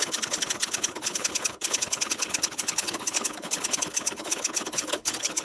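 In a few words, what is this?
clicking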